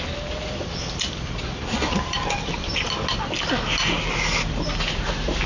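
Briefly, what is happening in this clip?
Chopsticks clicking and tapping against a ceramic rice bowl and a metal stew pot while eating, many short clicks scattered throughout.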